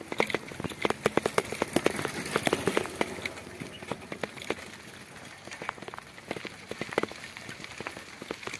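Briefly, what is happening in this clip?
Bicycle ridden over a rough, gravelly road.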